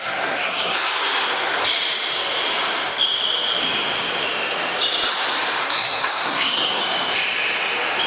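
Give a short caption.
Badminton play in a large hall.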